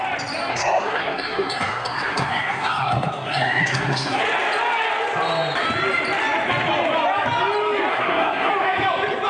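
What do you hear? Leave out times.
A basketball being dribbled on a hardwood gym court, with indistinct shouts from players and spectators echoing in the large gym.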